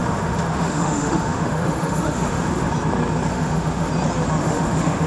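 An engine running steadily, a low even drone, with faint voices around it.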